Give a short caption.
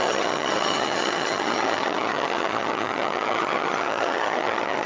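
A Metra passenger train of bilevel Gallery Cars rolling past close by: a steady loud rumble and rattle of wheels on rails.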